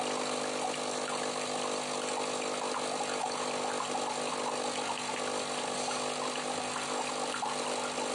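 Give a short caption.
Nescafé Dolce Gusto capsule machine brewing normally.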